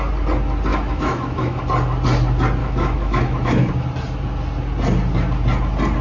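Tailor's scissors cutting through printed fabric laid on a wooden table, in a series of irregular snips.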